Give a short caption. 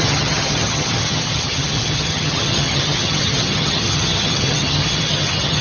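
Steady rain falling on tropical forest foliage at night.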